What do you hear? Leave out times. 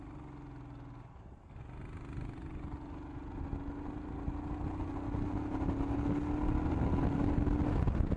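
Motorcycle engine accelerating away.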